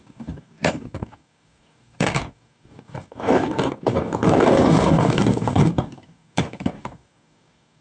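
Small plastic action figures clattering as they are tipped out of a plastic storage tote onto a table: a few knocks first, then a dense rattling pour lasting about two seconds, and a last short clatter near the end.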